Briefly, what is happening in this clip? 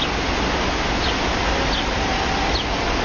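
The Hasbani stream's white water rushing over rocks, a steady, unbroken rush.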